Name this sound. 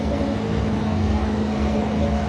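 hum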